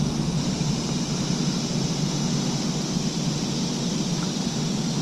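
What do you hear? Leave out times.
Riverbank ambience: a steady high insect buzz.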